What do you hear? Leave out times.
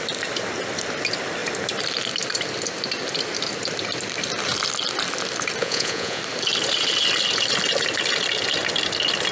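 Hot oil sizzling and crackling around empanadas deep-frying in a small stainless-steel pan.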